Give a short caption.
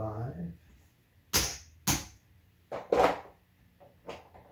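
Casino chips clacking as a stack is handled and set into a chip rack.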